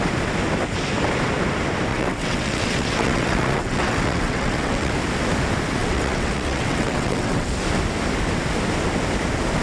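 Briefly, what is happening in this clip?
Steady rush of airflow buffeting the microphone of a camera mounted on the wing of a Valenta Volcano 3.7 m R/C sailplane in flight, with no motor tone heard.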